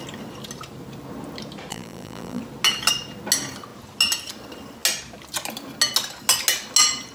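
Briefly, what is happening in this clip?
Metal spoon clinking and scraping against a ceramic bowl in irregular clusters of sharp clicks, some with a brief ringing tone, with chewing between them.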